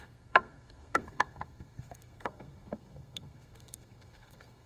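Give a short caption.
Metal starter assembly being handled and fitted by hand against an engine's flywheel housing: scattered, irregular clicks, taps and knocks of metal on metal.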